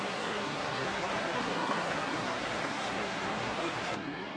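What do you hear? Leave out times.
The Reka river's white water rushing over boulders into the cave mouth as a loud, steady hiss.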